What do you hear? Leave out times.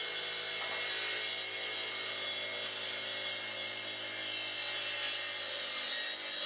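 Homemade solar-powered sawmill sawing lengthwise through a log: a continuous cutting rasp over a motor hum. The hum's pitch shifts several times, because the mill runs directly off solar panels with no battery and slows whenever a cloud passes.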